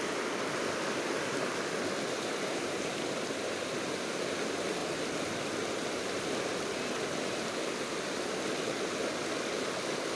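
Shallow rocky river running fast over stones in small rapids: a steady rush of water.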